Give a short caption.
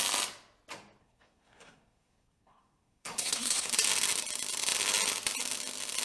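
Electric arc welding.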